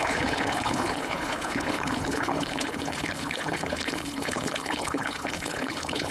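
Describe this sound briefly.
Rain beginning to fall, a steady patter of many small drops.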